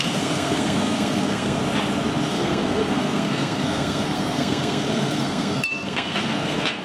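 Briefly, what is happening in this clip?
Steady noise of a commercial kitchen's gas range and grill running, with food sizzling on the grill.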